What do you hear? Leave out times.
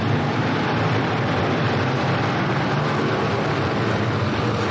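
A field of dirt-track stock cars running as a pack, their engines rumbling steadily at low speed.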